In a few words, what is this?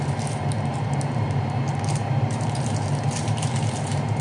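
plastic wrapper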